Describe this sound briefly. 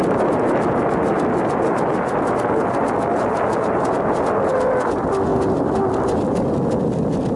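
Dense rushing noise with rapid, continuous clicking picked up by the camera inside a high-altitude weather balloon payload in flight.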